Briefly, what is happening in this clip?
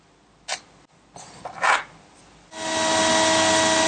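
Sandblasting gun in a blast cabinet: a couple of brief spurts.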